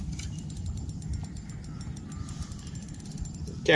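Fishing reel ticking in a fast run of light clicks while a hooked trevally is fought on light tackle; the ticks thin out around the middle, over a low steady rumble.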